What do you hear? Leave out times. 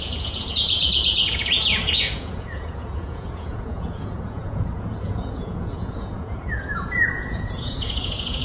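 Birds calling.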